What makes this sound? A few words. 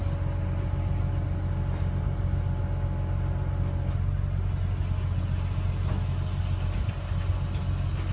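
truck crane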